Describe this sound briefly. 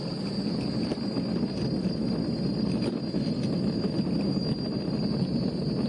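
Luge cart's wheels rolling steadily over the track, a continuous loud rumble.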